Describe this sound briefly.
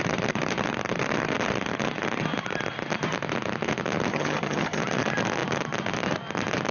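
Fireworks finale barrage.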